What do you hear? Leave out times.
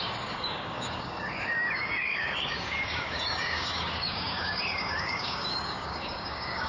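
Several songbirds chirping and trilling over a steady haze of suburban background noise.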